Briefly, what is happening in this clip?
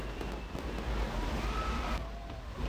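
Fireworks crackling and popping in dense, continuous volleys, with a deep rumble underneath. The sound drops away sharply for a moment a few times.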